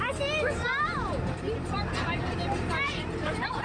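Farm tractor engine running steadily as it tows a passenger wagon, with people talking over it.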